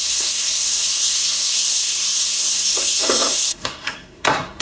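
A pressurised spray hissing steadily for about four seconds, then cutting off sharply, followed by a few short clicks and knocks.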